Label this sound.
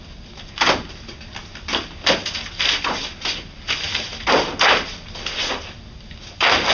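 knocks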